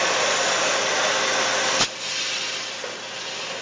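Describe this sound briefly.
Cutting torch flame hissing steadily.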